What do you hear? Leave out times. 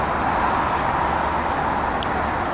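A steady rushing noise with a few faint clicks.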